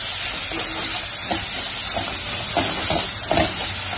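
Chopped onion, garlic and coriander leaves sizzling in oil in a pan, with a steady hiss. A wooden spatula scrapes and stirs them against the pan several times, mostly in the second half.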